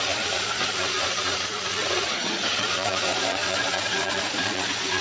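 Petrol brushcutter engine running steadily while its homemade head of bent bicycle spokes spins through grass.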